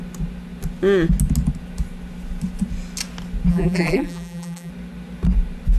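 Scattered clicks of a computer mouse and keyboard over a steady low hum, with two brief voice sounds and a louder knock near the end.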